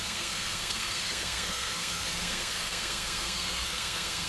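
Chicken hearts frying in a pan: an even, steady sizzle.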